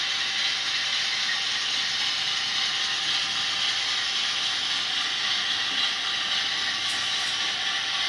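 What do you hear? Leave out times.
Model WDG 4P diesel locomotive's sound unit playing a steady diesel idle through its small onboard speaker, the locomotive standing still.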